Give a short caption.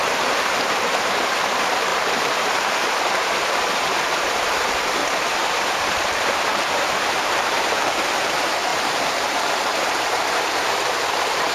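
Water from a burst old wooden water main gushing steadily out of the ground and rushing down a dug trench.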